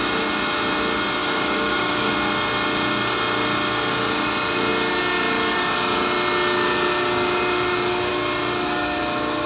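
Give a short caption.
Cincinnati 175-ton hydraulic press brake running: a steady mechanical hum with several steady tones from its hydraulic pump and drive motor, with no strokes or impacts.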